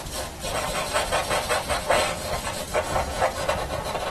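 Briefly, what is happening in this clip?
Charcoal stick scratching and rubbing on drawing paper in quick, repeated short strokes, faint.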